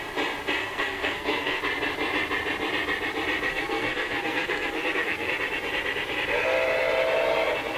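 HO-scale model steam locomotive's sound unit chuffing in an even beat that quickens and runs together, with the freight train rolling on the track. Near the end a two-tone whistle sounds for about a second.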